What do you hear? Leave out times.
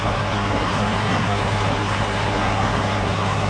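LS XR4040 compact tractor's diesel engine running steadily under load as its loader forks push into brush.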